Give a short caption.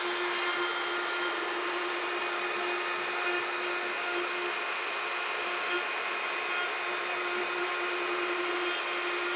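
Wood router working as the spindle of a DIY CNC machine, running steadily at speed with a constant high whine as its bit carves a relief pattern into a wooden panel.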